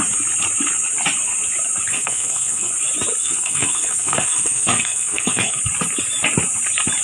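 A herd of native pigs feeding on chopped banana leaves and banana bark: short irregular grunts, chewing and the rustle of leaves, over a steady high-pitched hiss.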